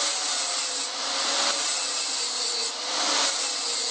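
Angle grinder with an abrasive disc grinding down built-up aluminum weld on a foot peg: a steady motor whine under a grainy rasp, easing briefly about a second in and again near three seconds.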